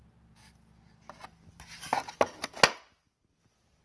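A brass rifle cartridge (.458 Winchester Magnum) and shotgun shells being handled in a wooden box: a series of light clicks and knocks over the second half, the sharpest just before the end.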